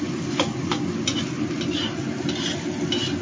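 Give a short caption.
Metal spatula scraping and turning fried rice in a black wok, with the rice sizzling.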